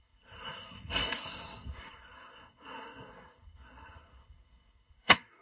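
A single shot from a 5.5 mm (.22) PCP air rifle: one sharp, loud crack about four and a half seconds in, followed by a brief ringing tone. Softer hissing noises come and go before it.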